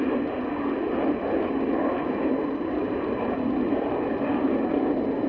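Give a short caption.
Sukhoi Su-30 fighter's twin turbofan engines heard from the ground during a display flight: a steady rushing jet noise that rises and falls a little.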